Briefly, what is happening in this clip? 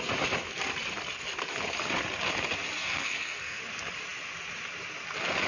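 Dry uncooked rice grains pouring in a dense patter from a plastic sack into a red plastic mug and tipped from the mug into a large aluminium basin of rice.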